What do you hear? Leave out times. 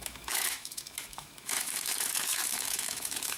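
Plastic wrap and a white mailer envelope crinkling and rustling as they are handled, slit and torn open.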